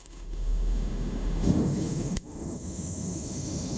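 A homemade spolette, a paper time-fuse tube rammed with fuse composition, is lit with a lighter. It catches about one and a half seconds in and burns with a steady hissing spray of sparks, with a sharp pop a little after it catches. This is a timing test burn of about 2 cm of composition.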